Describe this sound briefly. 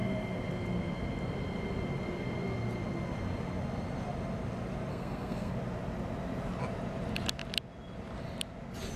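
Keikyu New 1000 series electric train with a Toyo IGBT-VVVF inverter, heard from inside the car.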